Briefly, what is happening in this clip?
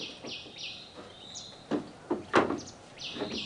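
A hand tool striking wood: a few separate blows.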